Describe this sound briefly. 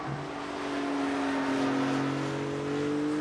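Sports cars on a race circuit accelerating out of a corner one after another, among them an Ariel Atom and a red Corvette. The engines climb in pitch and drop back at quick upshifts, again and again.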